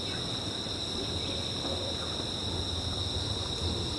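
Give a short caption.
A faint, steady insect chorus of two continuous high-pitched whines.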